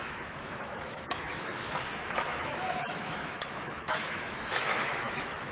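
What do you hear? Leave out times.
Ice hockey play in a rink: skates scraping the ice, sharp clacks of sticks and puck, and several hard knocks like a puck or body hitting the boards.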